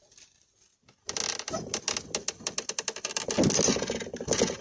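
Knocks, clunks and scuffing as a person climbs from a log into a loaded canoe and their weight shifts onto the hull. After about a second of quiet comes a quick run of clicks, with heavier thumps about midway and again near the end.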